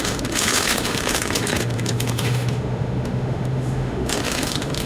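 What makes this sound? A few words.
plastic wrapper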